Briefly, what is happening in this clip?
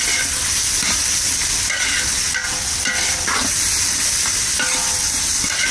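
Onions, green chillies and tomatoes frying in oil in a large metal pot, with the ginger-garlic paste just added.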